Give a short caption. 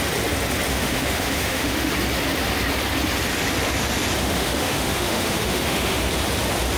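Trevi Fountain's water cascading into its basin, a steady rushing wash.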